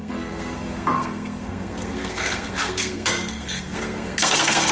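Steel spatulas knocking and scraping on a frozen steel ice-roll pan as they chop coffee and vanilla ice cream mix. A few scattered knocks at first, then fast, continuous chopping for the last second or so.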